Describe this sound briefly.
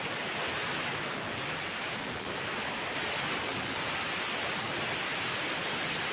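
Stihl MS 382 two-stroke chainsaw running at full throttle under load, ripping lengthwise along the grain of a wooden beam.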